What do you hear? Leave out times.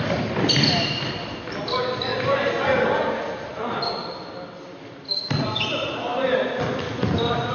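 Futsal play in an echoing sports hall: players shouting to each other and the ball being kicked and bouncing on the wooden floor.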